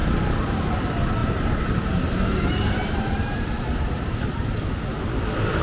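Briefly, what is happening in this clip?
City road traffic: a steady rumble of passing motor vehicles.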